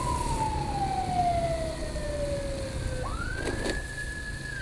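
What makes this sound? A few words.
siren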